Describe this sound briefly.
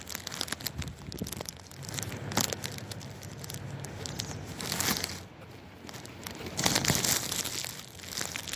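A flock of feral pigeons feeding on bait, with a constant crackling rustle and repeated loud flurries of wing-flapping as birds take off and land.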